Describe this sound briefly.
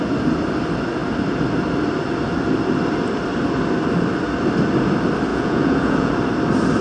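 Daegu Metro Line 2 subway train running through a tunnel, heard from inside the car.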